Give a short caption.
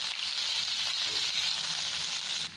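Paneer cubes sizzling in hot vegetable oil as they are shallow-fried in a kadai: a loud, even hiss.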